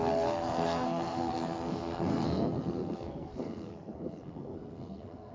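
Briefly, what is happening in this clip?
The twin propeller engines of a large radio-controlled C-119 Flying Boxcar model make a steady drone as it flies past. The drone fades away as the plane heads off.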